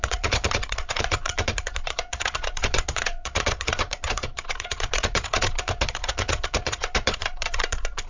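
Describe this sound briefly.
Fast typing on a 1986 IBM Model M buckling-spring keyboard (model 1390131), a dense run of loud key clicks.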